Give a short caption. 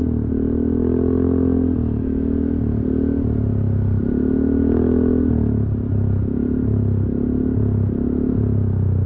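Yamaha X-MAX 300 scooter's single-cylinder engine through a GP Racing aftermarket exhaust, heard from the rider's seat while riding.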